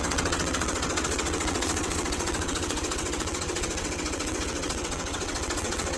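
Massey Ferguson 241 DI tractor's three-cylinder diesel engine running, a steady, fast, even knocking beat.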